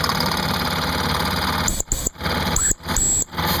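Mamod SP4 model stationary steam engine running steadily with a hiss of steam. About halfway in, the sound breaks off briefly several times, with short high squeals in between.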